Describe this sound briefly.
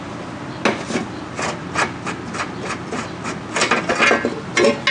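Hands working a motorcycle's side cover off the frame: irregular clicks, knocks and rubbing of the panel.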